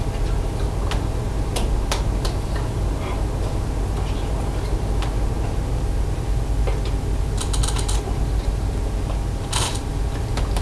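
Steady low room hum with scattered light clicks and taps, a short rattle about seven and a half seconds in and a brief rustle about nine and a half seconds in.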